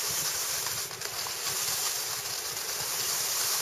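Skis sliding and scraping over soft, slushy spring snow during a fast descent, with wind rushing over the microphone: a steady, loud rush of noise.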